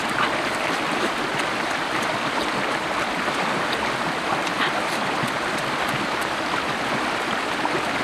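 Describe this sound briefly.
Shallow rocky stream rushing and burbling steadily over stones.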